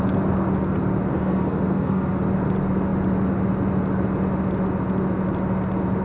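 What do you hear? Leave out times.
A moving vehicle heard from inside: its engine runs with a constant low hum over steady tyre noise on a wet road.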